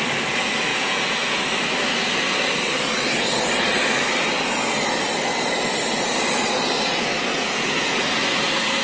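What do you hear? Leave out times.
A loud, steady rushing machine noise that holds even throughout.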